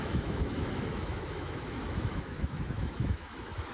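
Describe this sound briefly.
Sea surf washing and breaking on the shore, with wind buffeting the microphone in gusts.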